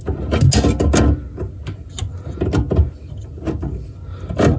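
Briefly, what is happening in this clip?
Tongue-and-groove pliers clicking and knocking against a water shutoff valve under a sink as the jaws are set and the valve is turned, a string of irregular short clicks and knocks.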